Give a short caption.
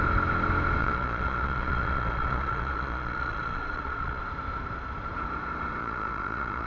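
Motorcycle ridden along an open road, its engine running under wind rush on the handlebar-mounted camera, with a steady high whine throughout.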